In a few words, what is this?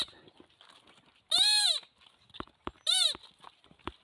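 call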